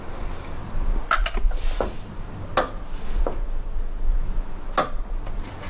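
Scattered light clicks and knocks, about seven in all, of hand tools and metal fasteners being handled while parts are unbolted in a car's engine bay, over a low steady hum.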